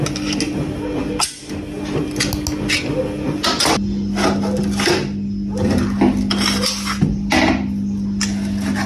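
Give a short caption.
Metal parts of a Chinese underlever air rifle clicking, clinking and scraping as they are handled and the gas-ram piston is worked out of the compression tube.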